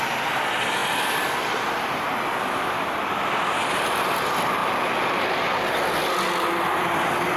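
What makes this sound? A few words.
traffic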